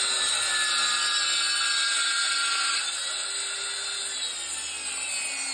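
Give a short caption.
Bosch track saw cutting a 45-degree bevel through thick, hard Douglas fir.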